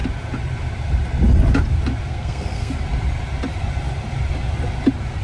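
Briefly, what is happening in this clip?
Low rumble inside the cab of a Tesla Cybertruck crawling at walking pace over a rocky dirt trail, its tyres rolling over stones, with scattered small clicks and knocks.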